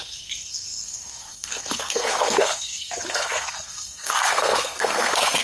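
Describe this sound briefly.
Bare feet wading through a shallow stream.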